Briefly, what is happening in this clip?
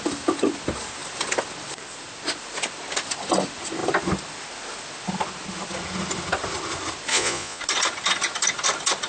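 Scattered metal clinks, taps and clicks of machine parts and tools being handled during reassembly of an Atlas benchtop horizontal milling machine.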